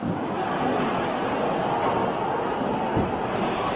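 A dense, steady rushing noise with no distinct separate events, growing a little hissier near the end.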